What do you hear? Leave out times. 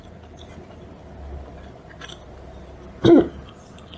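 Close-miked chewing of fatty tuna sushi: soft, wet mouth clicks.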